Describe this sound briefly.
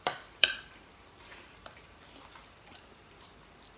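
Stainless steel cooking pot and its metal lid clanking and clinking as the lid is lifted off.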